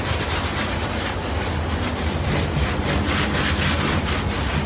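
Hands rubbing and pressing a terry towel laid over dampened printing paper, blotting off the extra water: soft, repeated brushing strokes.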